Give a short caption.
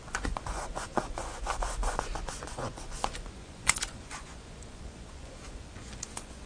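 Tweezer tips scratch and rub a translucent sticker down onto journal paper, in several short runs of fast scratchy strokes, with small clicks of the tweezers tapping the page in between.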